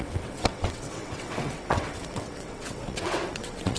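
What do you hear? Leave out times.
Gloved hands pressing and patting down a large mass of croissant dough on a stainless steel table: irregular soft slaps and squishes, with a few sharper knocks.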